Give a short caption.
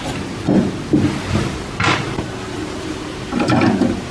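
Small irregular metallic clicks, taps and handling noises from a Feuerhand No. 201 hurricane lantern's burner and wire guide rods being fitted and hooked together.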